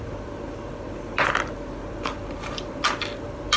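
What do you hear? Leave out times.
Irregular light clicks and clacks of small shape blocks being lifted off a shape board and set down on a tabletop.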